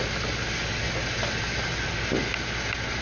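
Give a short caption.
A few light clicks and taps of plastic toy trains and track being handled, over a steady low hiss.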